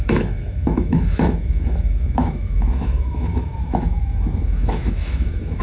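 Hand screwdriver driving the screws of a plastic switch cover plate, giving a series of irregular sharp clicks as the tip catches and turns in the screw heads, the loudest in the first second and a half.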